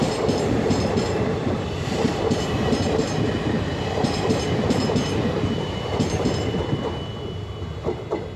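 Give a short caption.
Blue Indian Railways passenger coaches rolling past at close range, their wheels beating a rhythmic clickety-clack over the rail joints.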